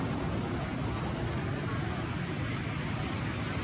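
Steady rushing background noise at an even level, with no distinct knocks or calls standing out.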